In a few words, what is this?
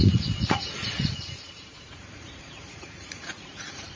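dough patting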